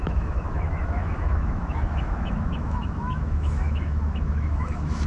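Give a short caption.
Many birds calling at once, ducks and geese among them: a busy scatter of short calls and chirps over a steady low rumble.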